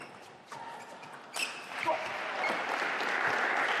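A table tennis ball knocking sharply off bats and table in a fast rally. Light applause then builds as the rally ends.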